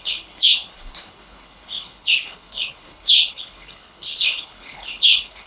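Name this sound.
bird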